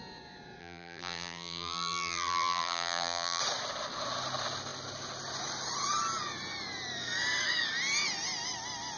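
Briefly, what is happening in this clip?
Electric motors of radio-controlled aircraft whining steadily.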